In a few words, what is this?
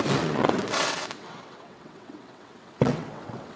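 fireworks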